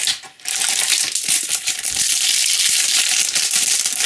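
Shiny foil wrapper of a Slam Attax Takeover trading card pack crinkling as it is torn open by hand, a dense crackle for about three seconds.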